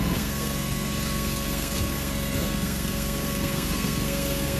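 Engine-driven hydraulic firewood splitter running steadily, with a thin steady whine over the engine note.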